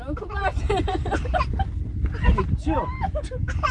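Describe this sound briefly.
Distressed human voices crying and screaming in a heated quarrel: several long, high-pitched wails that waver up and down.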